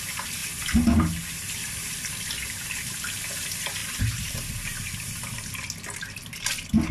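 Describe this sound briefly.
Tap water running into a stainless steel bowl in a metal sink while hands rub and slosh soaked shiitake mushrooms in it.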